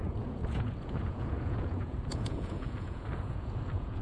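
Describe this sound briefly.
Wind buffeting the microphone of a camera on a moving mountain bike, a steady heavy rumble, with a scattered handful of short clicks and rattles from the bike.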